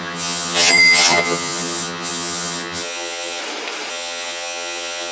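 Aerosol can of primer hissing as it is sprayed in bursts onto a bare steel bicycle frame. Two sharp metallic clinks come about half a second in.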